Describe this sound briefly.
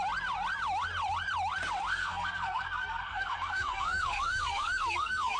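Police car siren on a rapid yelp.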